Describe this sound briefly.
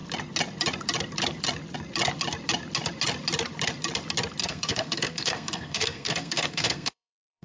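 Wire balloon whisk beating a thin gram-flour batter in a bowl.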